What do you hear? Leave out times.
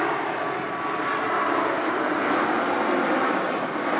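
Jet noise from an Airbus A380's four turbofan engines as the airliner flies overhead.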